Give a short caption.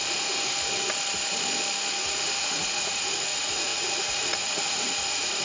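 Lego electric motors and gearing of a container gantry crane running, played back fast-forwarded into a steady high, drill-like whine.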